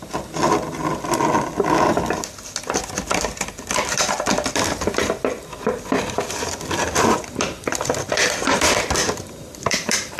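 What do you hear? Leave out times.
Thin clear plastic packaging crinkling and crackling as hands handle and flex it, with irregular clicks and snaps.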